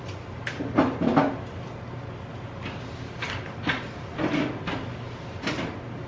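Kitchen clatter: a string of separate knocks and bumps from cupboard doors and cookware being handled, about nine in all, over a steady low hum.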